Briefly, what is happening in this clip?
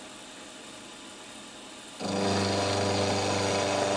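Small milling machine running a carbide end mill through the edge of a metal plate: a steady motor and spindle whine mixed with cutting noise.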